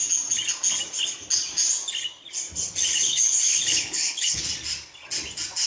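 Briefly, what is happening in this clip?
Budgerigars chattering.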